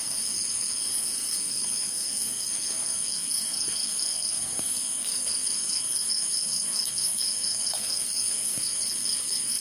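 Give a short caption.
Steady chorus of insects shrilling in several high, unbroken lines, one of them with a fast even pulsing.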